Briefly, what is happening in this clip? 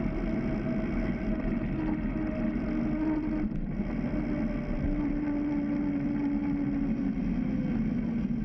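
Road bike riding on asphalt, heard from a camera mounted on its frame: wind and tyre-on-road noise with a hum.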